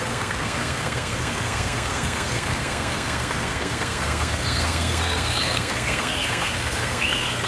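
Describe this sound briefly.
Steady rain falling, with drops pattering on leaves and surfaces.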